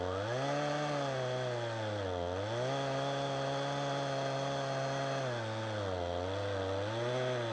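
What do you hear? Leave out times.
Stihl MS 362 two-stroke chainsaw running at full throttle while ripping a log lengthwise in a chainsaw mill, its pitch sagging and recovering again and again as the chain loads up in the cut. The chain is new and sharp.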